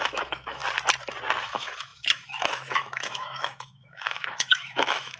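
Close-miked chewing and biting of a crunchy frozen milk-powder and ice sandwich dusted with matcha powder: dense sharp crunches and crackles, easing off briefly about three and a half seconds in before fresh bites crunch again.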